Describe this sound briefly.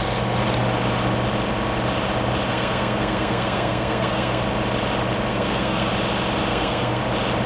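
Drill press running steadily as small holes are drilled in metal.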